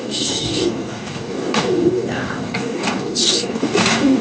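Racing pigeons cooing, low warbling coos repeating, typical of a cock courting a hen he is pairing with. A couple of sharp clicks near the middle and end.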